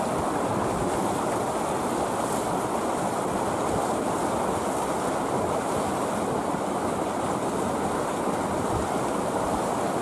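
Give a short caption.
Steady rushing wind noise on the microphone, even throughout, with no distinct event standing out.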